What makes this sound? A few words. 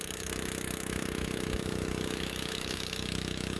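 mini bike engine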